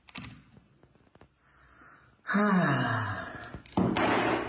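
A man's heavy, voiced sigh about halfway through, falling in pitch as he breathes out, followed by a shorter breathy exhale near the end. Faint clicks come before it.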